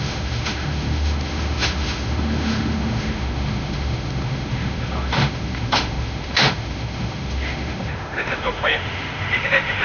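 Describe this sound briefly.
A few light clicks and knocks of kitchen cookware and utensils over a faint steady hum.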